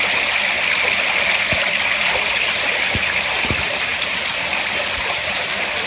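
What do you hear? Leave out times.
A small creek running steadily over rocks, an even wash of flowing water.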